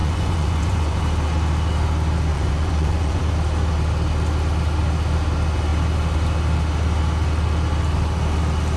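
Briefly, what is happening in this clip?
Case 580 backhoe's diesel engine running steadily under load while plowing deep snow, heard from inside the cab as a constant low drone.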